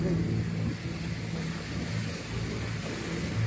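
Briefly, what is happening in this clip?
Motorboat engine running steadily under way: a low hum that swells and fades slowly, over a hiss of water and wind.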